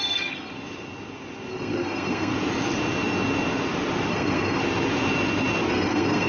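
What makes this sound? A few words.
air blow gun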